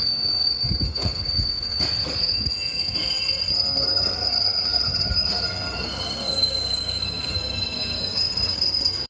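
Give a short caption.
Passenger train's steel wheels squealing against the rails in one steady high-pitched squeal.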